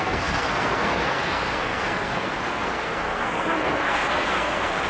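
Steady wash of sea surf on a beach, with some wind on the microphone and faint voices in the distance.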